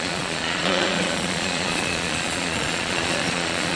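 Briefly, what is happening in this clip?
Steady industrial workshop noise from a fabrication and welding hall.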